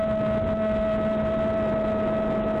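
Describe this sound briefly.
FPV quadcopter's brushless motors and propellers running at steady throttle in flight: a loud, steady whine holding one pitch.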